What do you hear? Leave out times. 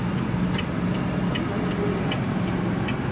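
Steady engine and road noise inside a moving car's cabin.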